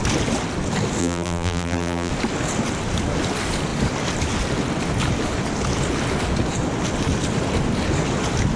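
Steady wind rumble on the microphone over rushing river water, with kayak paddle strokes splashing.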